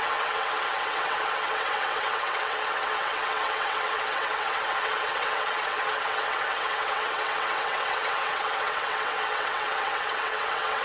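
Film projector mechanism running steadily, the sound of the cine film being played back.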